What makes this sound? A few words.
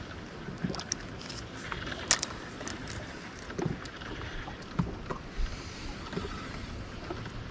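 wind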